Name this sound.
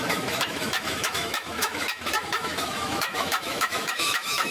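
hammer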